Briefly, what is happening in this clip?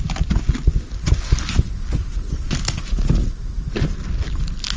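Footsteps crunching and rustling through dry bamboo leaf litter on a slope, with leaves and twigs crackling underfoot in an uneven run of steps.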